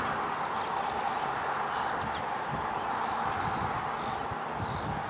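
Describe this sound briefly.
Road and tyre noise from a car and a pack of road bikes moving away, fading steadily.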